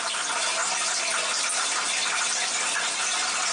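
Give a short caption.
Aquarium water trickling steadily, with many fine crackles and drip-like ticks and a faint low hum underneath.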